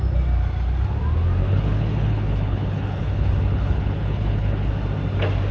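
Hyster 50 forklift engine running steadily, rising in pitch about half a second to one and a half seconds in as the forks are lifted. A sharp clank comes near the end.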